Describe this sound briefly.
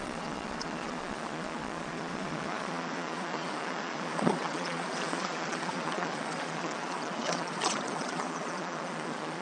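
Wind buffeting the microphone over water moving around a kayak, with a few small splashes and knocks against the hull.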